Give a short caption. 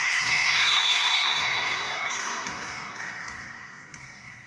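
Indoor volleyball rally.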